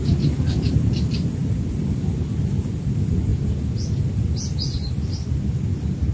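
Small birds chirping in short runs of quick, high chirps, about half a second in and again around four and a half seconds in, over a steady low rumble that is the loudest sound.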